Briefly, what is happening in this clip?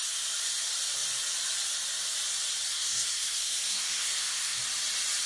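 Steam locomotive 3016 moving off from a standstill, hissing loudly as steam blows from its open cylinder drain cocks, with exhaust beats that come quicker as it gathers way.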